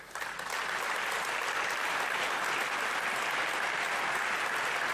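Audience applauding, starting a moment in and holding steady throughout.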